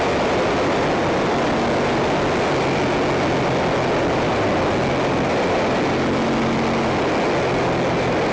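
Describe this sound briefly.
Ducati Monster 900's air-cooled L-twin engine pulling the bike along a winding road.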